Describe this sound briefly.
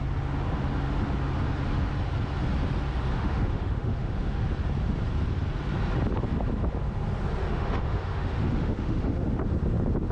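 Wind noise on the microphone and road noise from a moving vehicle, a steady rumble.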